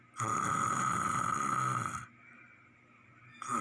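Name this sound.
snoring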